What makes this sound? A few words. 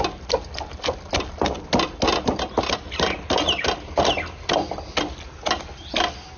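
wooden masher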